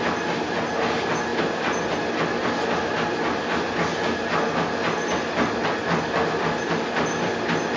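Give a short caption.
A Spirit treadmill running steadily under a walking rough collie: a constant motor whine with a fast, even clatter from the belt and the dog's paws.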